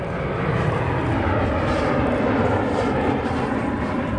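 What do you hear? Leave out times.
McDonnell Douglas MD-80's two rear-mounted Pratt & Whitney JT8D turbofans at takeoff power during the climb-out.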